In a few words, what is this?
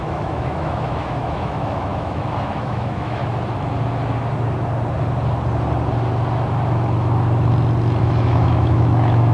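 engine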